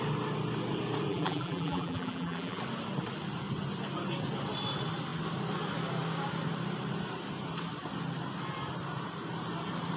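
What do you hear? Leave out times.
Steady outdoor background noise with a low hum.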